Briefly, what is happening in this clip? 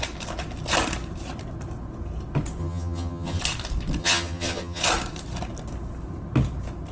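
Foil trading card pack wrappers being torn open and crinkled, with cards handled and stacked. The crackles and rustles come in irregular clusters.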